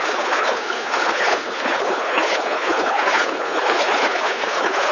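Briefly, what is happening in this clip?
Strong wind blowing steadily, a loud, unbroken rushing hiss.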